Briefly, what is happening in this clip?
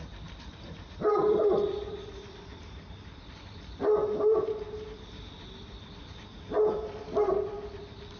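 Great Pyrenees barking in deep woofs.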